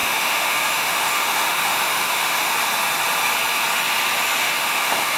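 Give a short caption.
Heat gun blowing steadily, an even rushing hiss of fan and hot air.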